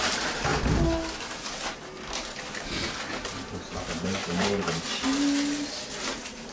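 Room clatter: scattered knocks, clicks and rustling of things being handled and moved about, with one loud thump just over half a second in.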